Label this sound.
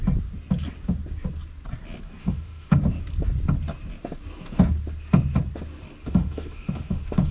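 footsteps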